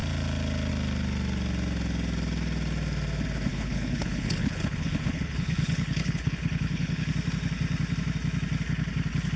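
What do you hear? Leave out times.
Honda Transalp XL750's parallel-twin engine running under changing throttle, its pitch climbing and dropping again and again as the rider accelerates, shifts and backs off.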